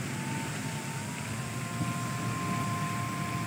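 Steady low rumble of street traffic, with a thin steady high tone above it; a second, lower tone joins about halfway through.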